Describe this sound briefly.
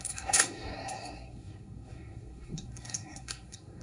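Plastic candy wrapper being handled and torn open: a run of light crinkling and clicking.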